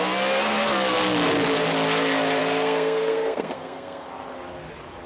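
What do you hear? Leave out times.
Drag race cars running at full throttle.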